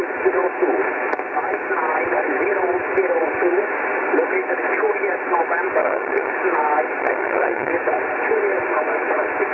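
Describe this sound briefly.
Single-sideband receiver audio from an Icom transceiver tuned to the 2-metre band in USB: a steady, narrow, telephone-like hiss with weak, garbled voices wavering through it, too faint to make out.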